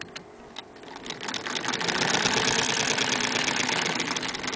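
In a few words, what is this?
sewing machine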